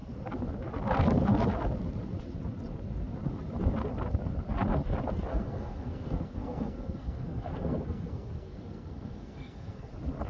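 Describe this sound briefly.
Heavy wind noise on the microphone.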